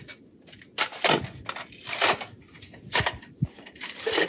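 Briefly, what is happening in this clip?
Irregular rustling, clicks and sharp knocks of camping gear being handled: a zippered case being opened and the thin titanium panels of a folding tent stove being taken out and handled.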